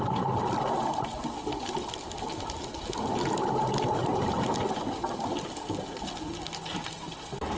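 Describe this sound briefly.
Underwater sound of a scuba dive: a steady hiss with scattered crackling clicks.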